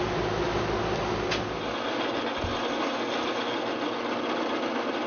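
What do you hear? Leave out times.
A steady machine hum.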